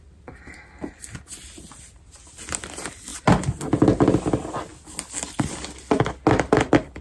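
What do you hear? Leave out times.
Gift wrapping paper on a box being handled and torn open.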